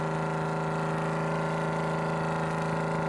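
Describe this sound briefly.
Detroit Diesel 6-71 two-stroke inline-six in a Ford L9000 truck, heard from inside the cab as it pulls uphill.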